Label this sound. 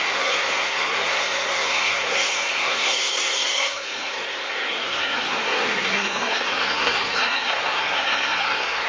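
chop saw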